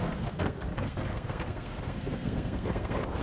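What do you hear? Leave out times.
Heavy wind buffeting the microphone, over the low rumble of a steel roller coaster train running at speed along its track, with scattered light clicks and rattles.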